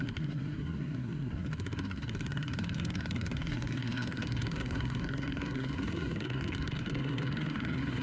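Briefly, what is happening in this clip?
Two-wheel power tillers with Kubota ZT155 single-cylinder diesel engines running steadily under load as they pull loaded trailers through sticky rice-field mud.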